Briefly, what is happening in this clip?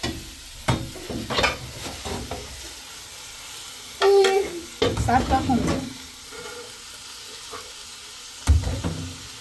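Intermittent scraping and knocking, about fifteen short strokes at irregular intervals, over a faint steady hiss: the sound of something being worked or stirred in a container.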